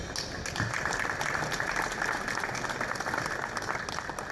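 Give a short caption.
Audience applauding.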